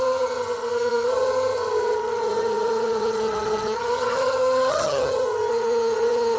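Motors of a 250-class FPV racing quadcopter whining at a steady pitch, heard from the camera on board: four Elite 2204-2300kV brushless motors turning three-blade 5x3 propellers. About five seconds in the pitch rises briefly and there is a short knock.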